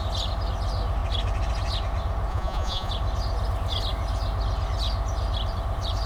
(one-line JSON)
{"title": "Fruitlands, Malvern, UK - Birds, Bees, 2 Trains and a Car", "date": "2017-07-16", "description": "Recorded outside the front window with Sound Devices 744 and a pair of DPA 4060 Omni Mics. Loads of Bee's buzzing in the bush and some birds. A train pulls up to wait by the tunnel through the Malvern Hills, a car drives past then another train.", "latitude": "52.09", "longitude": "-2.33", "altitude": "109", "timezone": "Europe/London"}